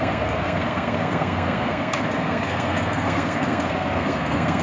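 Steady background drone with hiss and a low hum, unchanging throughout, with faint scattered light clicks of playing cards being handled.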